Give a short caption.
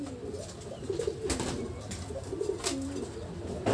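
Domestic pigeons cooing: a continual low, warbling coo.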